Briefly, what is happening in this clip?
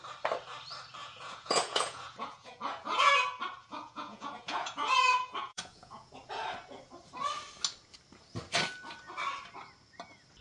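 Chickens clucking and calling, mixed with short metal clinks and knocks from hand tools and parts of a small air compressor being taken apart.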